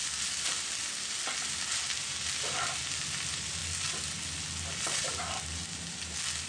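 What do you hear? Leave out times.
Chicken fried rice sizzling in a frying pan as a wooden spatula stirs and tosses it, with frequent short clicks and scrapes of the spatula against the pan over a steady frying hiss.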